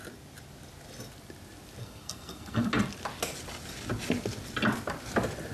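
Small metal clicks and clinks from a bench vise being tightened by hand, gently pressing a part onto the chute blocker's shaft. Nearly quiet at first, then irregular clicks start about three seconds in.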